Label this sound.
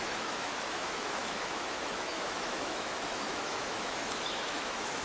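river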